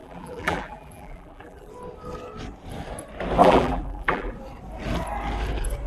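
Whiteboard eraser wiping across a classroom whiteboard in rubbing strokes, with a sharp knock about half a second in and a louder thump a little past the middle as it strikes the board.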